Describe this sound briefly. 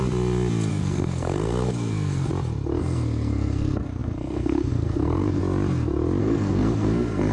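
Honda 400EX quad's single-cylinder four-stroke engine revving up and down over and over as it accelerates and shifts through the gears.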